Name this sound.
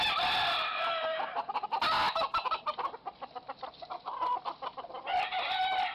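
rooster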